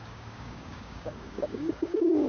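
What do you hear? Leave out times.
Feral pigeon cooing.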